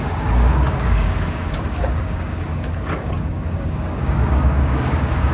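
Boat engines running at idle, a steady low rumble that grows somewhat louder a little past three and a half seconds in.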